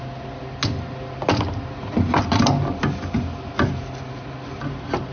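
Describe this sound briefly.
Scattered knocks and clunks of a Warn winch being handled and slid into its mount.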